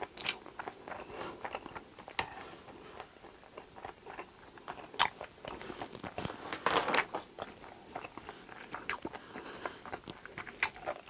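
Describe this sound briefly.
Close-miked eating sounds: spicy jjolmyeon noodles slurped in and chewed with a full mouth, giving a steady stream of wet smacks and small mouth clicks.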